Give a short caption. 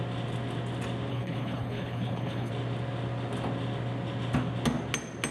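Ball-peen hammer tapping a steel rod into the belt-tensioner housing of a Delta 31-735 belt/disc sander, metal on metal, installing a part.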